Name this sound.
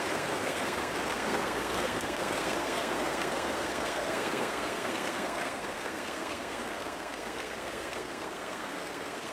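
river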